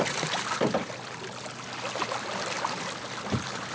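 Sea water rushing and sloshing against the hull of an anchored boat in a strong tidal current, an even hiss with a couple of short knocks, the clearest just under a second in.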